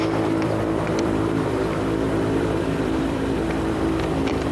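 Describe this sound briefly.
Goodyear blimp's propeller engines droning steadily overhead.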